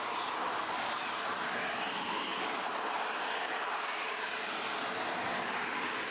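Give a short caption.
Harrier jump jet hovering, its Rolls-Royce Pegasus vectored-thrust turbofan running steadily at high power with a loud rushing noise that wavers slowly in tone.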